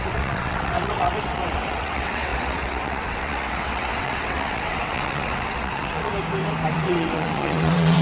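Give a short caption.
Road traffic.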